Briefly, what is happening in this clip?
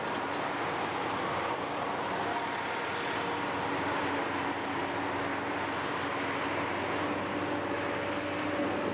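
Heavy demolition excavators' diesel engines running steadily under hydraulic load.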